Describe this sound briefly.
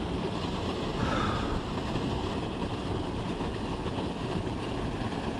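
Small waterfall pouring into a rock pool: a steady, even rush of falling water.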